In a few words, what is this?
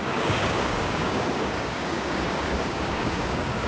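ocean waves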